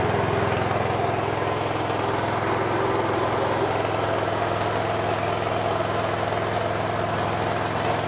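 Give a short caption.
Small petrol engine running steadily, driving a stone chili grinding mill that is milling chilies into paste.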